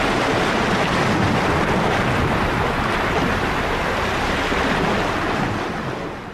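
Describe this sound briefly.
Sea waves washing on the shore.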